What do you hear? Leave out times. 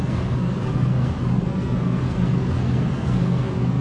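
Motorized treadmill running steadily with a low, even hum from its motor and belt, carrying a person walking briskly up an incline.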